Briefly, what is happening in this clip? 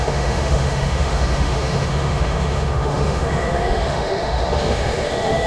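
Radio-controlled model trucks and excavator running: a steady low engine-like rumble with a thin, slightly wavering high whine over it.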